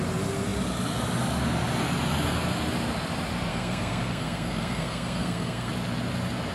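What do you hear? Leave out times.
Car engine running with road and tyre noise, heard from inside a moving car, steady for most of the time.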